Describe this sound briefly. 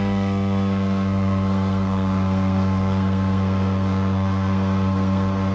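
A steady hum that holds one unchanging pitch, with many overtones over a light hiss.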